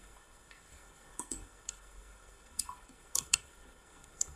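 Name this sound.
computer mouse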